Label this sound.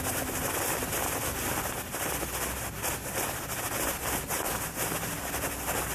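ambient drone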